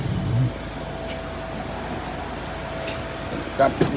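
Hyundai Starex van's engine idling, heard from inside the cab: a steady low rumble with a faint steady whine over it.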